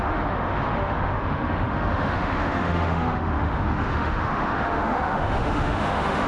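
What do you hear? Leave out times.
Steady road traffic noise from cars driving on a multi-lane road below a footbridge, with a continuous low rumble.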